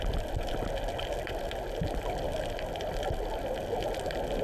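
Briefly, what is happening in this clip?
Underwater ambience picked up by a submerged camera.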